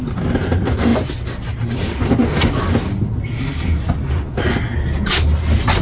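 Handling noise from a golf cart seat as a new upholstery cover is pulled and shifted over the seat pan: scattered light knocks, clicks and rustling, a few sharper ones about two and a half seconds in. A low steady hum runs underneath.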